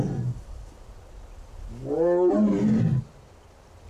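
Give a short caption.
Amur (Siberian) tiger roaring.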